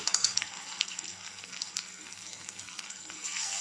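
Batter-coated baby potato deep-frying in hot oil: a steady sizzle with scattered crackles, loudest about half a second in and easing off in the middle.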